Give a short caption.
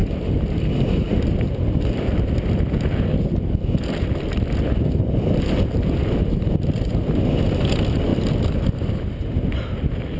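Wind buffeting a helmet-mounted action camera on a fast downhill mountain-bike run, mixed with the bike's rattle and the tyres over rough, rocky dirt, with a few sharp knocks from bumps.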